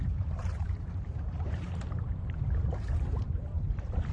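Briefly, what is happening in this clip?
Sea kayak paddling.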